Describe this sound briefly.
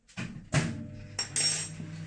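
Kitchen dishes and utensils clinking and clattering on the counter.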